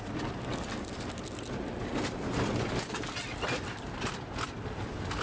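Engine and road noise inside a moving taxi: a steady low hum with scattered light clicks and rattles.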